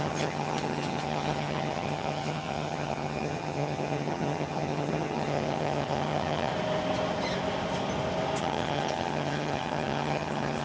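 Singapore MRT train running, heard from inside the carriage: a steady rumble with a held whining tone and a few faint clicks.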